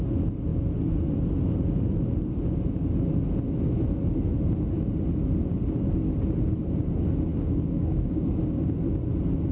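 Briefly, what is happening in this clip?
Steady cabin noise of a Boeing 737-700 in flight, heard from a window seat over the wing: the low rumble of airflow and its CFM56 turbofan engines, with a faint steady hum on top.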